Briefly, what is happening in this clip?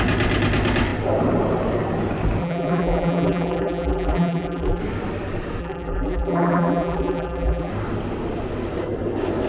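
Recorded machine-gun fire played over gallery loudspeakers.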